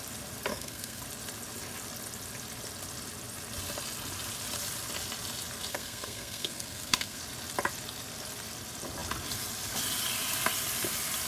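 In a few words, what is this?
frying food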